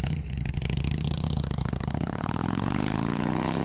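Motorcycle engine running, then revving up steadily so its pitch climbs through the second half.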